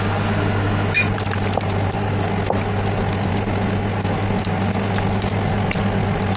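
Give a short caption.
Silicone spatula stirring a thick chocolate and Nutella mixture in a stainless-steel bowl.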